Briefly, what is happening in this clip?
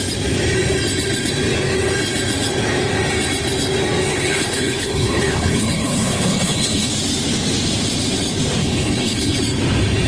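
Freight train tank cars rolling past close by, their steel wheels clattering steadily on the rails with faint high wheel squeal at times.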